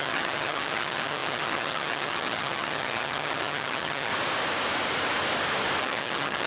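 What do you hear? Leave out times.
Intense downpour in a thunderstorm: heavy rain falling in a steady, even hiss.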